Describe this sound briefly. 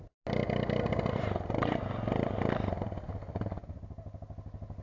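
ATV (quad bike) engine revving up and down again and again as the quad works at the edge of the water against a muddy bank, with quieter spells between the bursts of throttle.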